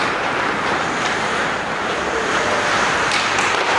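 Steady wash of ice hockey rink noise during play: skates scraping the ice and spectators in the stands, with a few faint clicks.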